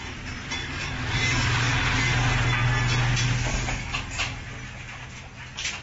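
A bundle of plastic-insulated electrical wires being handled and pushed up into a ceiling junction box: a rustling, scraping swell that builds and fades over a few seconds, with a few sharp light clicks.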